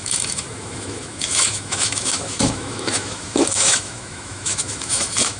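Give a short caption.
Scattered rustles and light taps of paper and cardstock being handled on a cutting mat as a paper flower is set on a card and lifted off again.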